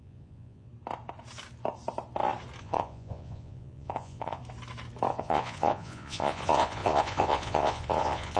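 Plastic push-along chicken toy's orange feet slapping a wooden floor as it is pushed along, in a run of quick irregular slaps that come faster and louder in the second half.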